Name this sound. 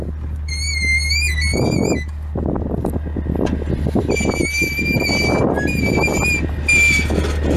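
engine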